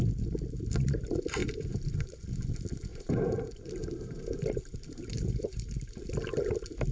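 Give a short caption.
Water rushing and sloshing, heard muffled as if underwater, in irregular swells, with faint scattered crackles.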